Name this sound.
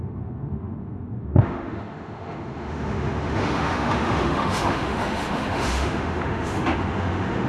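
road traffic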